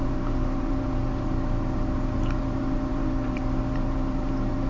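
Steady low electrical hum and room tone, with two faint ticks in the middle.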